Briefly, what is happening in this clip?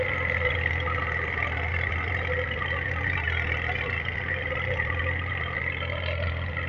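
Massey Ferguson 240 tractor's three-cylinder diesel engine running steadily under load as it pulls a ridging implement through the soil.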